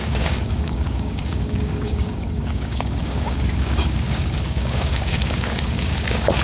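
Wire-mesh fish trap being tipped and shaken to slide live catfish into a plastic sack: soft rustling and scattered light knocks over a steady low rumble, with one sharp short sound near the end.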